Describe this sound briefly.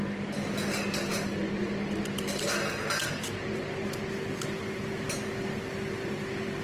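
Small kitchen knife cutting and slicing an apple by hand, with a handful of sharp clicks and clinks over a steady low hum.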